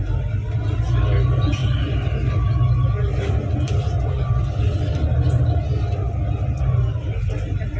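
Low steady rumble of a bus on the move, heard from inside, growing louder a second or two in, with a faint thin whine that rises and then holds through the middle.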